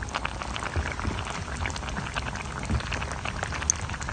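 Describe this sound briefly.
Coconut-milk fish and ackee run down simmering in a cast-iron pot over a wood fire.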